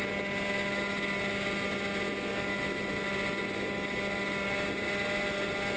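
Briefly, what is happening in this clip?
Electric motor and propeller of an FPV model aircraft, recorded by its onboard camera: a steady, loud hum at nearly constant pitch over a rush of air, with no throttle changes.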